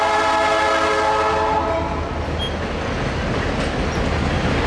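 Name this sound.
train horn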